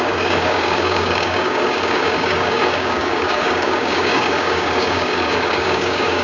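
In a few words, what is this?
polishing machine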